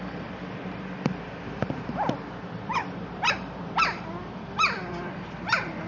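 German Shorthaired Pointer puppies whining and yipping: about seven short, high cries, each falling in pitch, coming every half second or so from about one and a half seconds in.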